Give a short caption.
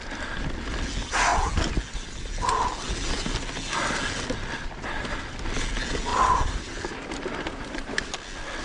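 Mountain bike riding fast down a dirt singletrack: tyres rumbling over the ground and the bike's chain and frame rattling and clicking over bumps, with wind on the microphone. A few short squeaks come in the later part.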